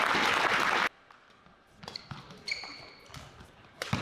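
Crowd applause and cheering in an arena that cuts off abruptly about a second in. Then a quiet hall with a few short squeaks from shoes on the court floor, light taps, and a thump near the end.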